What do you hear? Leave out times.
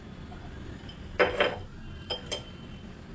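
Light clinks and knocks of kitchenware on a counter, stainless steel plates and a jar being handled.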